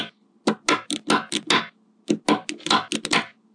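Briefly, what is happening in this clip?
Small magnetic balls clicking and snapping together in quick runs of sharp clicks, with short pauses between the runs.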